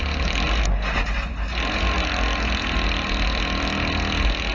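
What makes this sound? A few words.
race car engine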